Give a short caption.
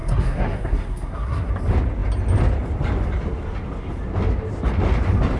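Open-sided carriage of a vintage train rolling slowly along the track: a steady rumble from the wheels and running gear, with clanks and clicks from the wagon and rail joints.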